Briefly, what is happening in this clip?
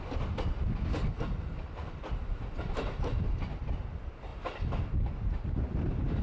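Train running on rails: a heavy low rumble with a quick series of sharp wheel clicks over rail joints.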